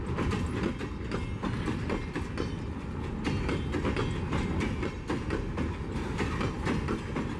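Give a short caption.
Empty steel mining hopper cars of a long freight train rolling past, a steady rumble with a dense clatter of wheels over the rail joints.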